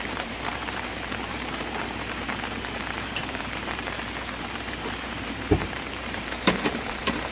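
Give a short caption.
Steady rain falling.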